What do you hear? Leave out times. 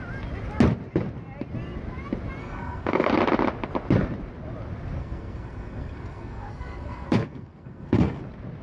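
Aerial fireworks shells bursting overhead: about fifteen sharp bangs at irregular intervals, with a few longer, louder stretches of crackle and rumble.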